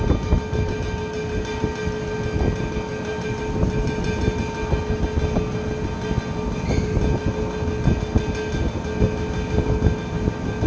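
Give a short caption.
Lion dance percussion: a big drum beaten in a fast, dense pattern under steadily ringing cymbals and gong.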